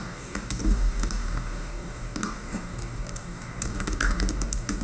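Computer keyboard keystrokes and clicks, irregular and light, while a file is created and named and code is copied.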